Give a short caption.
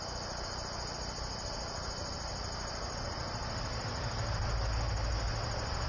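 Evening chorus of crickets and other insects: a steady, unbroken high-pitched trilling.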